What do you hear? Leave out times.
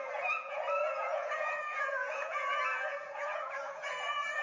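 A pack of rabbit hounds baying together, several voices overlapping as they run a cottontail's trail.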